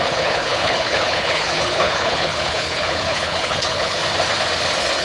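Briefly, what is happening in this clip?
Mobile rubble crusher running, crushing demolition concrete and rattling the broken stone along its conveyors in a steady, unbroken clatter.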